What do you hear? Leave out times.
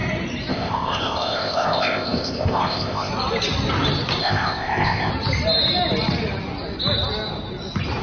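Basketball bouncing on a hardwood gym floor during play, with indistinct voices echoing in the large gym.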